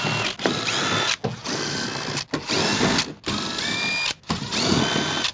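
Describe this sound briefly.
Impact gun with a 10 mm socket running out the fender-liner screws one after another.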